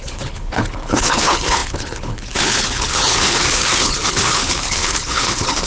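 Clear plastic packaging bag crinkling as it is handled and unwrapped. A few light clicks and rustles come first, then steady crinkling from about two and a half seconds in.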